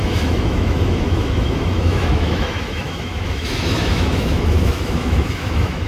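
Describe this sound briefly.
Pacific National freight train with 81 class diesel locomotives running through a station, the locomotives' low engine drone carrying on as a long rake of container wagons rolls past with steady wheel-on-rail noise.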